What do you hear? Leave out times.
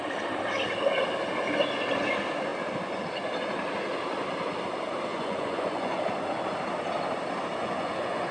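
Passenger train running past on its track: a steady rush of wheels on rail, holding an even level throughout.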